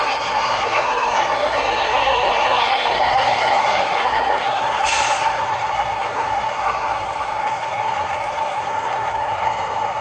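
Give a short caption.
Model diesel locomotives and freight cars rolling past on the track, a steady running noise from motors and wheels.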